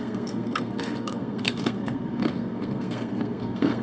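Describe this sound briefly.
Close-up eating sounds: biting into and chewing apple slices.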